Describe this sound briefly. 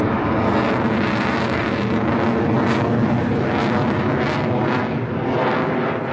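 Aircraft engine droning loudly overhead during an airshow display, its pitch sliding slightly as the plane moves across the sky. Wind buffets the microphone now and then.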